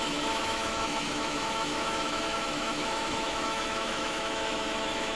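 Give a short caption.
Electric mixer grinder running steadily with a constant motor whine, its steel jar grinding dry-roasted moong dal into a fine powder.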